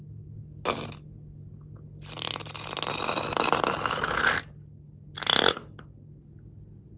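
Slime squirting and spluttering out of the snipped neck of a squeezed balloon: a short crackly spurt about half a second in, a long wet crackling splutter lasting over two seconds, and a last short spurt near the end.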